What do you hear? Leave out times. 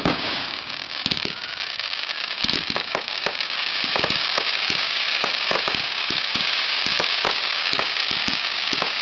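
Fireworks.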